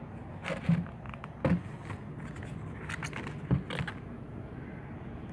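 Handling noise from a shoebox and its tissue-paper wrapping: a few short knocks and crinkly rustles in clusters about a second apart.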